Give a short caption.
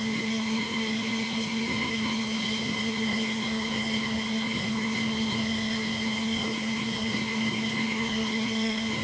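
Twin Pratt & Whitney F100 turbofan engines of an F-15E Strike Eagle running at ground idle.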